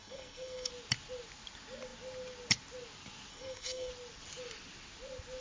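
Two sharp clicks of a chip-carving knife cutting into wood, about half a second in and again nearly two and a half seconds in. Under them, a faint bird call repeats a three-note short-long-short phrase about every second and a half.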